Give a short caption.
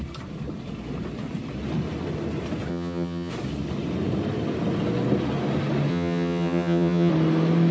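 Car engine revving hard under load as the vehicle pushes through slippery mud, heard from inside the cabin.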